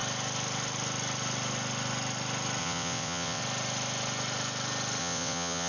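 A small engine running steadily, with a fast, even chugging that does not change.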